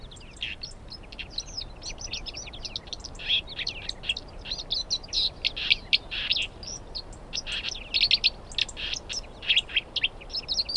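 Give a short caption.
Small songbirds calling and singing: fast series of high, repeated notes.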